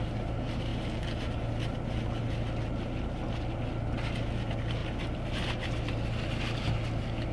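Steady low hum inside a car's cabin with the car running while parked, with a few faint rustles.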